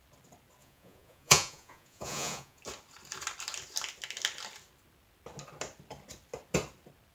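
Hands fitting small rubber bands onto an assembled wooden tray holder: scattered light clicks, taps and rustles, with one sharp click about a second in, the loudest sound.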